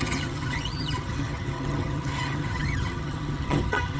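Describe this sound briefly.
An engine idling steadily with a constant low hum.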